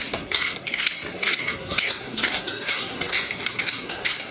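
Wooden rhythm sticks struck together by a group, a rapid, uneven clatter of sharp clacks several times a second.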